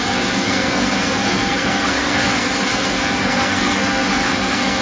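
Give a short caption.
1994 Citizen E32 CNC Swiss-type lathe running a machining cycle: steady hum of its spindles and drives with coolant spraying and splashing inside the enclosure.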